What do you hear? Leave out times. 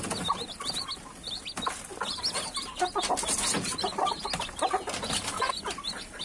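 Young chicks peeping in a steady stream of short, high chirps while they peck grain off a plastic feed tray.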